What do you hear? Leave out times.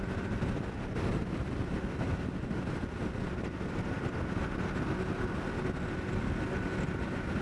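Honda Hornet 600's inline-four engine running at a steady highway cruise under heavy wind rush.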